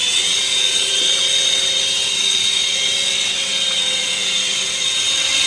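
Brookstone gyro-copter, a small indoor RC toy helicopter, in flight: its electric motors and rotors make a steady high whine over a lower hum.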